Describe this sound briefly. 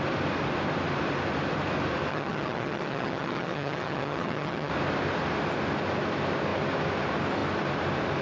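Steady, even din of heavy construction machinery running, a dense rumble and hiss with no distinct knocks or clanks.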